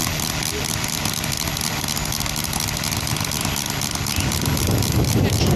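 Quarter-scale nine-cylinder four-stroke Bentley rotary model aircraft engine running steadily with a rapid, even beat while turning its propeller. It grows a little louder about five seconds in.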